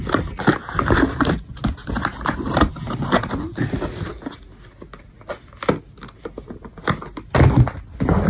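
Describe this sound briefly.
Paper and cardboard packaging being handled and torn open.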